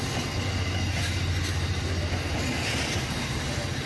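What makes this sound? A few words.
train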